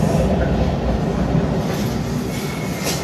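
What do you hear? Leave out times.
Steady low rumbling background noise of a large indoor hall, with a few faint clicks and a faint thin high tone in places.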